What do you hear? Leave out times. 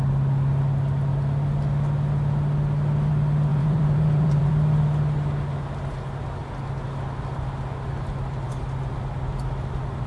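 Porsche 928's V8 engine droning steadily inside the cabin on the move, over a low rumble of road noise.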